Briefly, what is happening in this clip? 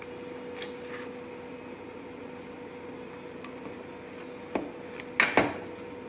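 A few light knocks and clicks from a steel cake tray being handled.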